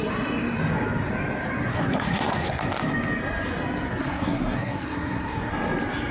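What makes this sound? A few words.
plastic bag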